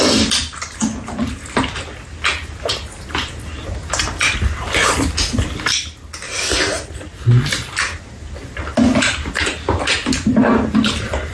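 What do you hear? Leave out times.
Two people eating tteokbokki with chicken: wet chewing and slurping of the saucy rice cakes, with chopsticks and a spoon clicking against the pot and dishes in many short, irregular strokes.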